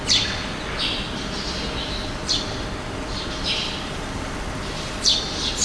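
Red-rumped swallows calling: about five short, sharp chirps that sweep down in pitch, scattered over soft high twittering.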